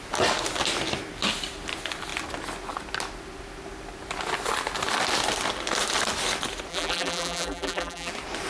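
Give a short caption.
Plastic packaging crinkling and rustling as a garment bag is handled and opened.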